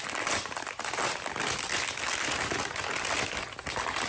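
Continuous close crackling and crunching from handling cooked seafood (shrimp and snow crab) in a seafood boil, with louder crunches now and then.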